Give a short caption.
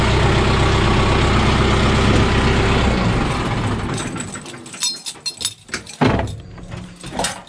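Kubota tractor's diesel engine running steadily.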